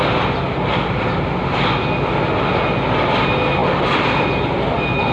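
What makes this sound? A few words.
engine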